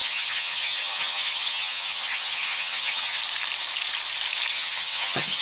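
T-bone steaks searing in hot olive oil in a grill skillet: a steady, loud sizzle with fine crackling spatter.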